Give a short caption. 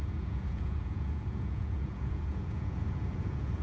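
Steady low rumble inside the cabin of a Boeing 787-9 airliner under way.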